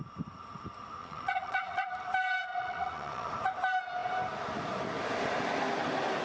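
Horn of an approaching Italian electric locomotive hauling a heritage train: a quick run of short blasts about one and a half seconds in and another pair about three and a half seconds in. After them the rumble of the locomotive and coaches grows as the train draws near.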